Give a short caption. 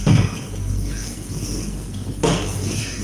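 Water running into a kitchen sink while dishes are washed, with four sharp clatters of crockery and utensils knocking against the sink.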